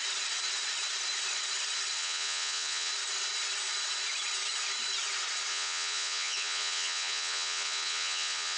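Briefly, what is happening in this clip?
Steady hiss with a faint, even high-pitched whine and no distinct knocks or events.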